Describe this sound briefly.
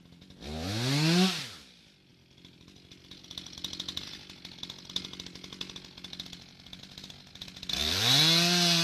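Two-stroke chainsaw.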